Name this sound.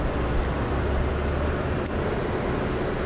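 rumble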